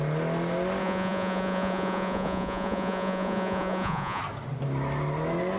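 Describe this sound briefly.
A drift car being driven sideways through a run of corners.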